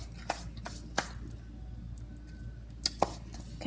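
Hand handling noise: a handful of short, sharp taps and knocks, spread out, with two close together about three seconds in.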